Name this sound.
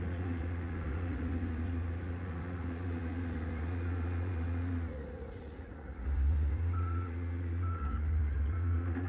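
dump truck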